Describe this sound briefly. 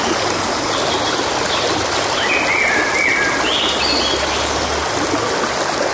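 Steady rush of flowing water.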